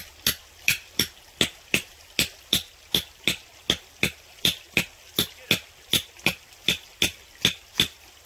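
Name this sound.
tool strikes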